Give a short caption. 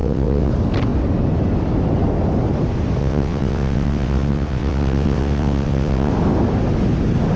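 Snowboard riding through fresh powder: a steady rush of wind on the action camera's microphone over the hiss of the board sliding through the snow.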